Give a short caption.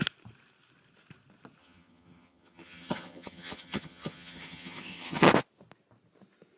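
Rustling and scraping of a phone being handled and swung about close to its microphone, with several short sharp knocks.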